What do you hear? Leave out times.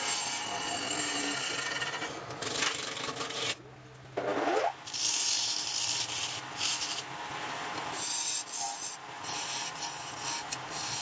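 A hand-held turning tool scraping against a wooden vase spinning on a lathe: a rasping hiss that breaks off again and again as the tool comes off the wood, over the lathe's steady low hum.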